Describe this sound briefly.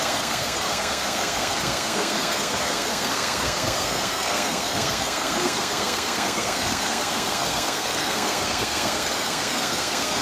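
Hossawa Falls, a tall waterfall, pouring into its plunge pool: a steady rush of falling water.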